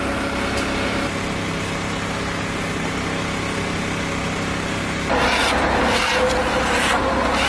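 Steady low engine hum of road traffic. About five seconds in it turns louder, with a few short hissing rushes.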